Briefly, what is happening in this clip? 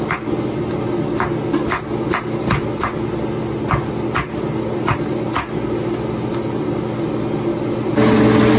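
Kitchen knife slicing raw potato on a wooden cutting board.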